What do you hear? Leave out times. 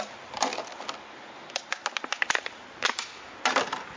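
Thin plastic waste (clear PET bottles, plastic cups and trays) crinkling and clicking as hands rummage through a sack of mixed plastics.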